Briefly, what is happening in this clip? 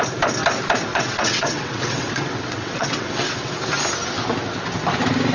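Meat cleaver chopping barbecued pork on a thick wooden chopping board.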